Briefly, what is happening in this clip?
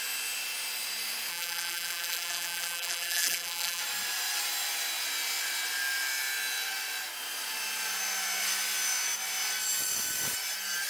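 Handheld circular saw running steadily and cutting through a timber pergola brace along a 45-degree line: a steady high motor whine over the sound of the blade in the wood.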